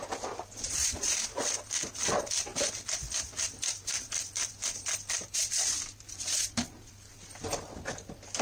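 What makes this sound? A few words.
kitchen utensils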